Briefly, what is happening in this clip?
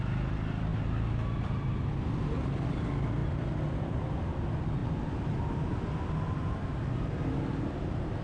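Steady city street traffic, mostly motorbikes and cars running past, a continuous low rumble.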